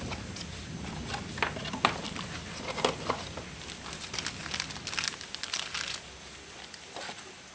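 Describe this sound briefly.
Plastic packaging bags crinkling and a cardboard box being handled, with light clicks and knocks as kit parts are packed away.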